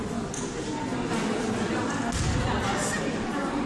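One loud thump about two seconds in, a football hitting the gym floor, over background voices.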